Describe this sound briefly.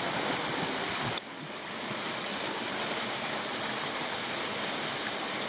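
Mavista Falls, a small waterfall with only a light flow, with water falling and splashing steadily down its rock face.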